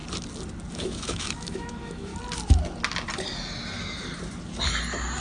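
A hand scooping the stringy pulp and seeds out of a hollow pumpkin, with quiet wet tearing and rustling as the fibres pull away, and a single thump about two and a half seconds in.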